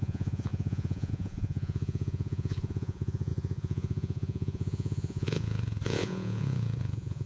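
Two-stroke Yamaha YZ250X dirt bike engine, close up, running at low revs with a steady fast pulsing. About two-thirds in come two sharp knocks, and the engine revs up.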